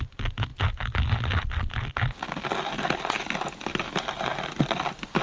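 Hand-cranked coffee grinder crushing whole coffee beans, a dense crackling crunch of many quick clicks. About two seconds in, the deep rumble drops away and a lighter, brighter crackle goes on.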